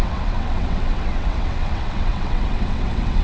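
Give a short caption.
Diesel railcar engines running steadily at a low drone.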